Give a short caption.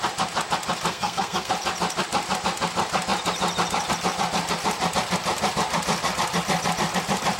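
JNR Class C12 steam tank locomotive C12 66 working under steam at the head of its train, its exhaust beating in a rapid, even chuff-chuff rhythm that grows louder as it approaches.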